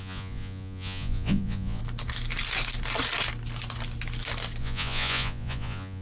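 Foil Pokémon booster pack wrapper crinkling and tearing as it is opened by hand, in irregular crackling bursts, loudest about two and a half seconds in.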